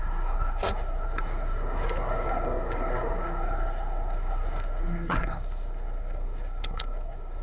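Inside a stationary car with the engine idling: a steady low hum, broken by two sharp knocks, one about half a second in and a louder one about five seconds in.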